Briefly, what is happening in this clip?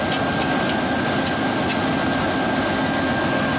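Diesel locomotive engines of a GEXR freight train running loudly beside the platform, a steady dense rumble, as a VIA passenger train rolls up alongside and stops.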